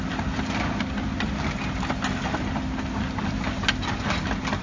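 John Deere 330 excavator's diesel engine running steadily, heard from inside the cab as a low, even hum. A few sharp clicks come about three and a half seconds in.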